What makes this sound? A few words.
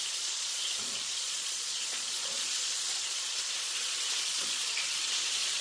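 frying food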